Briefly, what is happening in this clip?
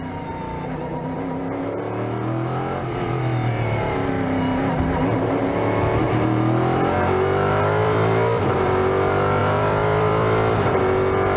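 LMP3 prototype's Nissan V8 heard from the cockpit at racing speed, revving up through the gears and dropping back on the downshifts, over a steady rush of wind and tyre noise.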